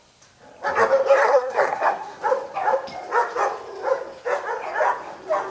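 Police dog barking in a rapid, unbroken run, about four barks a second, starting about half a second in.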